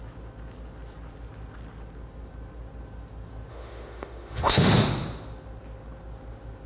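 A golf driver striking a teed ball once, a sharp crack about four and a half seconds in that rings and trails off over about half a second; the golfer puts the shot down to a low strike on the face and a bad swing. A faint tick follows a couple of seconds later.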